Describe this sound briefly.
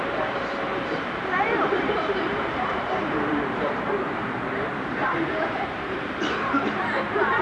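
Indistinct, overlapping talk of several voices, too muddled for words to be made out, over a steady background noise.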